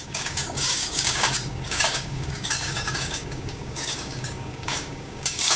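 A spoon stirring payasam of jaggery syrup and coconut milk in a pan, an irregular run of scrapes and clinks against the pan.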